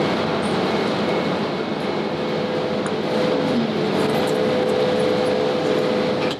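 Steady rushing hum of commercial kitchen ventilation, with a faint steady tone in it; it dips briefly near the end.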